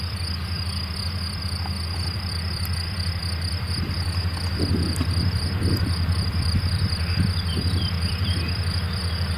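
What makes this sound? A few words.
tractor mower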